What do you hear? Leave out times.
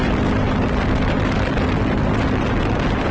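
Motorcycle engine running steadily at cruising speed, with heavy wind noise on the microphone.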